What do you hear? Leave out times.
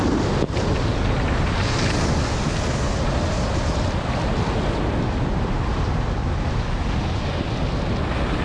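Wind buffeting the camera microphone while skiing downhill at speed, a heavy rumble with skis hissing and scraping on packed, groomed snow.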